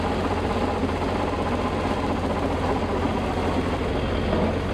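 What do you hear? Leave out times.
Zoomlion Hercules 4LZ-5.0 tracked combine harvester running steadily at close range, its diesel engine and threshing machinery going while it unloads rice grain through its spout into a sack.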